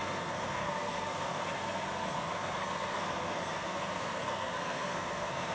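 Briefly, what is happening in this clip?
Diesel engine of a large John Deere four-wheel-drive tractor running steadily under load as it pulls a drainage tile plow through hard, dry soil.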